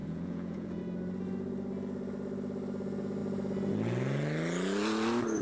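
Turbocharged BMW truck's engine running at a steady speed, then revving up with a rising pitch about three and a half seconds in, joined by a loud rush of noise. Near the end the throttle is closed and the sound drops suddenly.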